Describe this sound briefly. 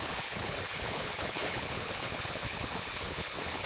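Plasma torch of a portable CNC cutter cutting steel plate: a loud, steady hiss of the arc and its air jet.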